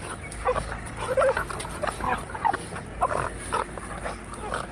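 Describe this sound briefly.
A Labrador puppy and a Rottweiler tussling, giving short scattered bursts of dog vocalising.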